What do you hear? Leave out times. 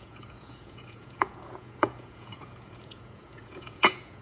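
A plastic cup of slime being handled on a stone countertop.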